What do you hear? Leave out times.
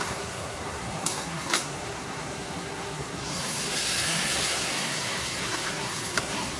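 Kitchen sounds: a few light clicks and knocks over a steady low hum.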